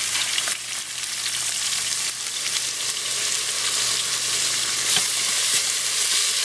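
Vegetables frying in hot oil: a steady sizzle with scattered small crackling pops over a faint low hum.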